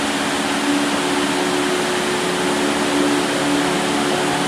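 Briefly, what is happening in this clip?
Heavy rain falling on a corrugated metal roof, with water pouring off the eaves: a dense, steady hiss. A faint steady low hum runs beneath it.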